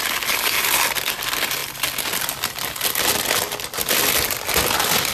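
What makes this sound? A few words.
packaging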